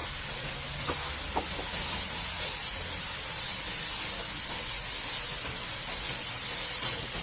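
Steady sizzling hiss of a wok cooking on the stove, with soft rustles and a few light knocks as a plastic-gloved hand breaks up cooked rice in an aluminium pot; one sharper knock near the end.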